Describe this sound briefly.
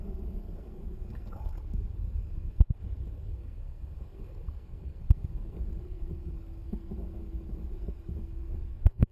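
Muffled underwater rumble picked up by a submerged camera.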